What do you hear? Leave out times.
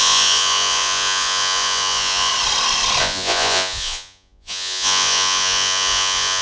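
Makita XPH14 18V LXT hammer drill in plain drill mode at speed 2, boring holes through a wooden beam with a 1¼-inch spade bit.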